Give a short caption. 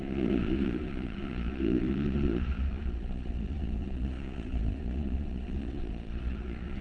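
Wind rushing over the microphone of a skydiver's camera during the parachute descent.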